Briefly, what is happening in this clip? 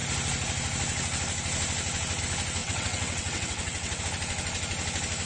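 Sawmill band saw running through a log: a steady machine drone with a low hum under the hiss of the blade cutting wood.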